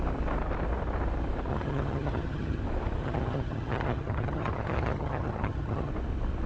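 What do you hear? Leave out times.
Wind buffeting the microphone on a moving Honda NC750X motorcycle, with its parallel-twin engine running steadily underneath at cruising speed.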